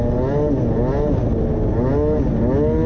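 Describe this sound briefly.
Tuned two-stroke Minarelli engine of an MBK Booster scooter under way.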